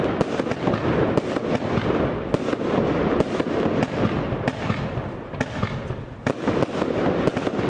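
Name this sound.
fireworks cake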